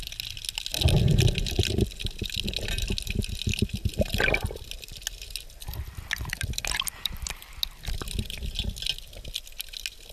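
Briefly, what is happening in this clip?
Muffled underwater sound heard through a waterproof camera housing: water moving and gurgling around it.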